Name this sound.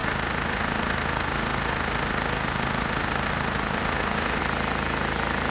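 lawn tractor engine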